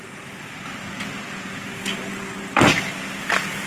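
A Perodua Bezza's car door shut once with a single loud thud about three-quarters of the way through. Two lighter clicks follow.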